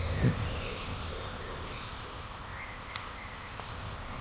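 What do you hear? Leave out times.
Outdoor ambience of several birds calling and chirping over a steady low rumble.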